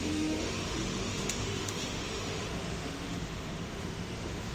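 Steady low rumble of road traffic, with a couple of light clicks about one and a half seconds in.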